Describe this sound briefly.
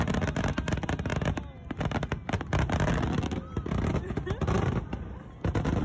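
Aerial fireworks display: a rapid, near-continuous barrage of bangs and crackling shell bursts, with spectators' voices in the crowd.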